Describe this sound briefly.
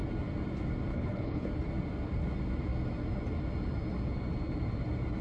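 Cabin noise of a Boeing 767-300ER taxiing: its General Electric CF6 turbofans humming steadily at low taxi power over the low rumble of the wheels rolling on the taxiway, with a few faint steady whines on top.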